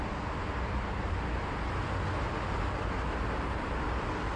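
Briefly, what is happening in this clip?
Steady roar of city road traffic.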